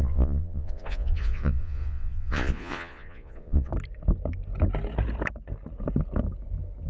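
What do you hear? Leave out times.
Sea water sloshing and gurgling around a camera held just below the surface, with irregular splashes and knocks over a steady low rumble.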